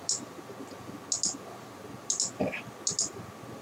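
Computer mouse clicking: short, sharp clicks about once a second, most of them in quick pairs like double-clicks.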